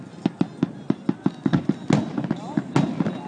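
Fireworks display: a rapid run of sharp bangs and crackles from aerial shells and low effects, about three or four a second, with two louder reports in the second half.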